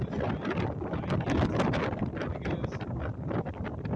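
Wind buffeting the microphone: a rough, uneven rumble with many small crackles.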